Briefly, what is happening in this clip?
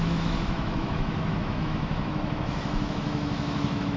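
Mosquito XET helicopter running on the ground: its turbine engine and spinning rotors make a steady noise, with faint low tones that drift in pitch.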